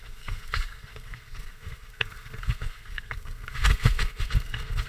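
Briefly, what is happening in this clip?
Mountain bike riding fast down a dirt trail: a steady low rumble from the tyres and the rush of air.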